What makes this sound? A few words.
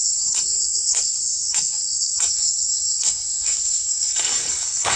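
insects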